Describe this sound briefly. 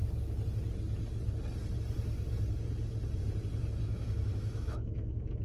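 Steady low rumble of a car's engine idling, heard from inside the cabin.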